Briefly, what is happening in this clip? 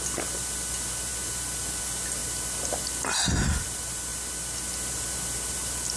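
A person drinking water from a glass jar.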